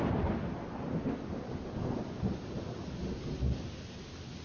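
Thunder cracks in suddenly and rumbles, with further low peals about every second, over steady rain that carries on as an even hiss once the thunder dies down.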